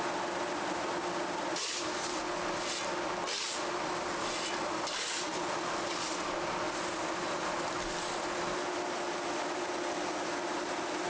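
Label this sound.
tractor engine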